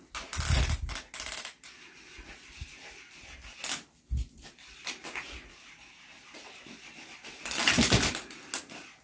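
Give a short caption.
A small dog scuffling on carpet as it tugs and shakes a plush toy tied to a rope, making irregular rustles and dull thumps.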